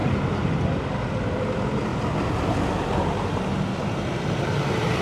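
Road traffic: cars and SUVs driving past on asphalt, a steady run of engine and tyre noise.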